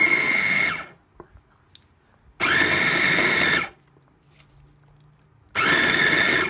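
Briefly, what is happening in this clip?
Electric fufu blender's top-mounted motor run in pulses: ten separate bursts of motor whine, each rising quickly to speed and stopping sharply.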